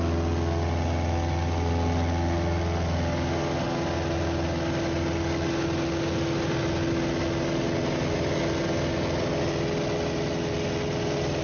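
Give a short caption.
Piper Super Cub bush plane's engine and propeller droning steadily, heard from inside the cabin as the plane takes off from a gravel strip and climbs out. The drone is steady.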